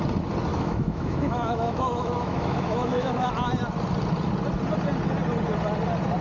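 A vehicle engine running steadily at low speed, with people's voices calling out over it now and then.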